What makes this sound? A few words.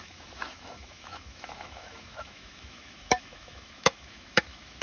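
cooking pot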